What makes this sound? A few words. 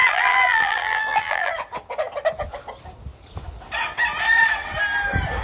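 rooster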